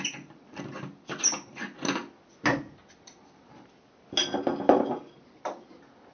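Compact fluorescent spiral bulb being unscrewed from a ceiling fixture's socket and handled: a run of small clicks, scrapes and light clinks, with a sharp knock about two and a half seconds in and a louder cluster of clatter around four and a half seconds in.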